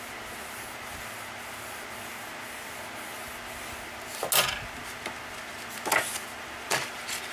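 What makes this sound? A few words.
paper handling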